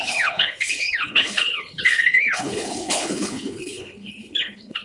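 Pelanduk semak (Horsfield's babbler) calling in quick whistled notes that sweep up and down, dense for the first few seconds and then sparser. A short scuffling rustle comes about three seconds in and again near the end.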